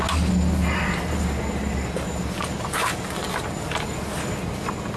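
Plastic clicks and knocks from handling and fitting together the parts of a Ryobi cordless string trimmer, a sharp one just after the start and a few more about three to four seconds in. A low hum runs under the first couple of seconds and then fades.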